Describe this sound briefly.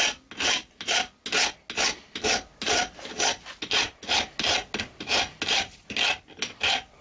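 Steel hand file scraping back and forth across the serrated spine of a steel knife blade held in a vise.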